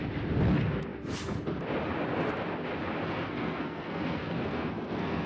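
Volcanic vent erupting explosively: a deep blast about half a second in, a brief sharp hiss just after it, then a steady rushing of ash and gas jetting from the vent.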